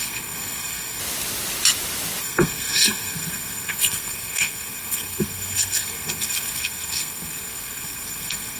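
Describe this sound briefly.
Knitting needles clicking and tapping against each other now and then as stitches are knitted, with faint rubbing of the yarn over the needles between the clicks.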